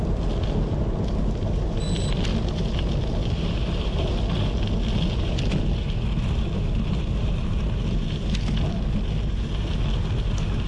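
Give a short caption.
Steady wind noise buffeting a GoPro's microphone at riding speed, over the rumble and crackle of bicycle tyres rolling on gravel.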